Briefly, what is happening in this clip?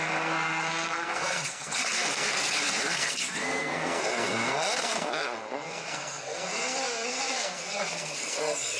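Several rally cars in turn, driven flat out on a special stage. The engines rev hard, their pitch climbing and dropping again and again through gear changes and lifts off the throttle, with tyres skidding and scrabbling on loose ground.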